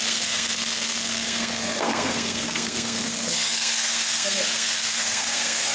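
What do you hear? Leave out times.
Spices sizzling in hot ghee in a kadai.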